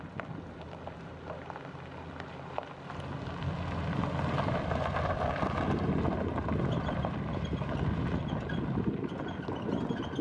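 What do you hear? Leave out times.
Chevrolet Silverado 2500HD's 6.0-litre gasoline V8 running, with wind buffeting the microphone.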